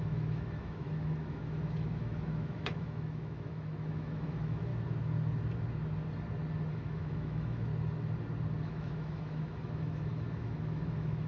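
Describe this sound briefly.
Steady low machine hum of running HVAC equipment.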